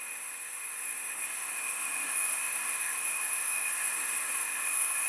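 Climax geared steam locomotive standing at rest and hissing steadily, with steam leaking from around its cylinders.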